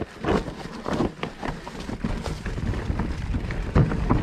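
Specialized Turbo Levo e-mountain bike clattering down a rooty trail: a rapid run of knocks and rattles as the bike hits roots and rocks, and tyres running through dry leaf litter, over a low rumble that grows louder about three and a half seconds in.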